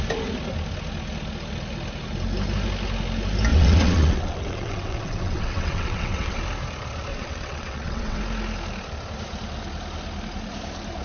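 Ford F-350 pickup creeping slowly at idle, its engine giving a steady low rumble, with one louder surge about three and a half seconds in as the front wheel rolls over a buried PVC drain pipe.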